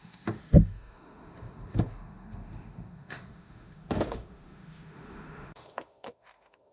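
Scattered knocks and clicks from a spool of thin hookup wire and a wire stripper being handled on a wooden workbench, the loudest knocks at the start, about half a second in and about four seconds in. A low steady background hum stops about five and a half seconds in, leaving only faint clicks.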